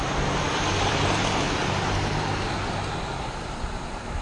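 A car drives past, its engine and tyre noise swelling about half a second in and fading after about three seconds, over a steady rush of road noise.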